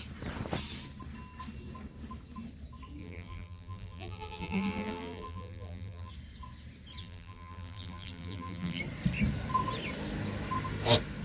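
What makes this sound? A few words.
goat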